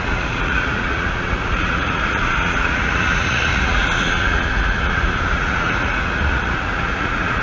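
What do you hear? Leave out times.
Steady rush of wind and road noise picked up by a camera on a moving road bike.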